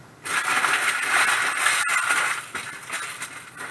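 Foil trading-card pack wrappers crinkling and rustling as they are gathered up by hand, loud for about two seconds and then dying down to a few small rustles.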